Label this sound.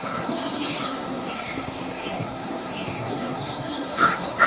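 crow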